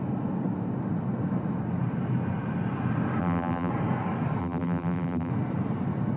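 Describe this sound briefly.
Car on the move, with steady road and engine noise that swells louder a few times.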